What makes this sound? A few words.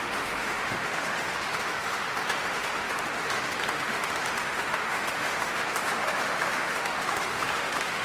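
applause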